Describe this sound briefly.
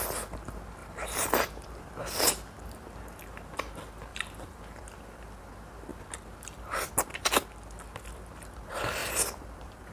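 Close-miked eating sounds of mutton curry and rice being chewed: a steady run of small wet mouth clicks, with louder bites and crunches now and then.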